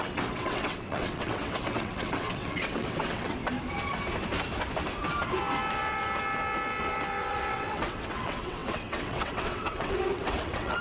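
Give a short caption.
Loaded freight cars rolling past at close range, their wheels clacking steadily over the rail joints.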